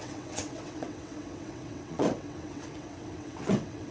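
Kitchen cupboard doors knocking as things are put away: a light click, then two sharp knocks about a second and a half apart. Under them runs the steady hum of the cooker-hood extractor fan.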